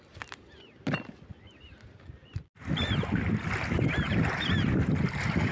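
Small waves lapping on a gravel reservoir shore, with wind buffeting the microphone, starting suddenly about two and a half seconds in. Before it only faint short bird chirps and a few light clicks.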